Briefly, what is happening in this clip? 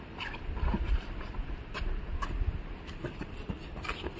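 Rustling and scraping of a cloth bag being rummaged through and handled.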